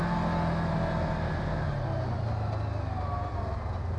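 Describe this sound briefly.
Side-by-side utility vehicle's engine running under load as it climbs a dirt trail, its pitch rising and falling with the throttle several times.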